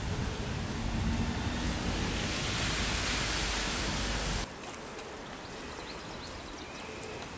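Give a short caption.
Wind rushing and buffeting over a camera microphone on a moving bicycle.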